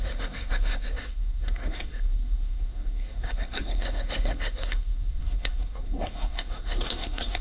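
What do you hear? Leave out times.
An alcohol pad is scrubbed fast back and forth over the plastic keycaps of an HHKB Professional 2 keyboard, giving a dry, rasping rub.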